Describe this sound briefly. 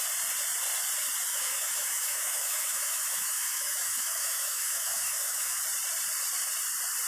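Muddy floodwater of a swollen creek rushing over rock ledges and rapids: a steady, unbroken rush of water. The creek is in flood after heavy overnight thunderstorm rain.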